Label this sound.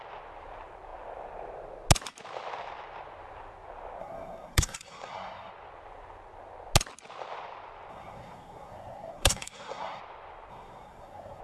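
pistol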